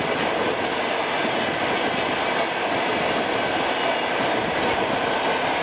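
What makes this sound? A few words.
passenger train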